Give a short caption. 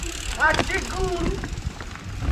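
Mountain bike riding down a rough dirt trail.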